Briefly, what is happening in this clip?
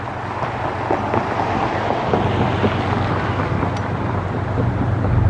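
Approaching freight train led by GE diesel locomotives.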